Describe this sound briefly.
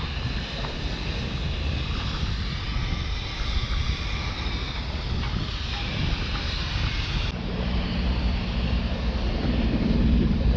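Steady low mechanical rumble and noise from the shipyard across the harbour.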